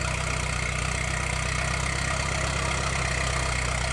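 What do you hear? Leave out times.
Caterpillar D4C crawler dozer's diesel engine running steadily.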